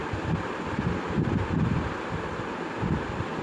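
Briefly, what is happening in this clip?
Raw chicken pieces being tipped into a steel pressure cooker of frying ginger-garlic paste: a few soft, low thuds at irregular moments over a steady hiss.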